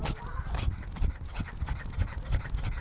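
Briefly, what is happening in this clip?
A running cat's quick panting breaths and footfalls, heard very close through a camera strapped to its body.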